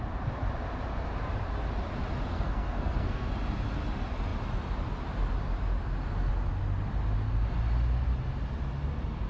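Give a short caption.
A city bus driving past close by, its running motor and tyres a low rumble over steady street traffic noise.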